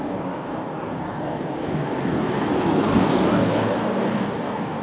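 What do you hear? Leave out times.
A car driving past on the road.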